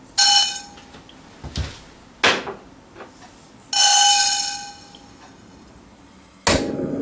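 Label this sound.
wok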